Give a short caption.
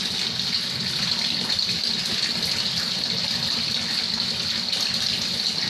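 Steady splashing of a stream of water pouring from a tap into a shallow pond.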